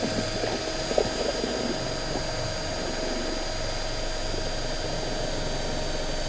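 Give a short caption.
Hand-held drill with a paddle mixer attachment, running steadily as it stirs thinned grey paint in a plastic bucket.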